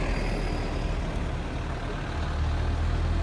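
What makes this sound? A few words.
vehicle engine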